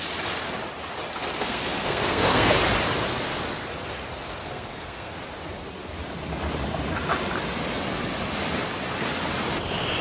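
Shore-break waves crashing against a rock cliff and washing back over the rocks, with wind buffeting the microphone. One wave breaks loudest about two and a half seconds in.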